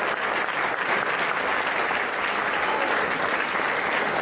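Audience applauding, a dense steady clapping that does not let up.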